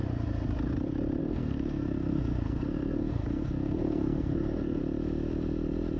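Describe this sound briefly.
Dirt bike engine running under the rider, its pitch rising and falling with the throttle over rough ground.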